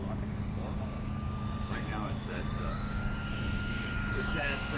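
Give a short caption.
Electric motor and propeller of a small RC warbird (BlitzRC 1100 mm Spitfire Mk24, 3S battery) at near full throttle.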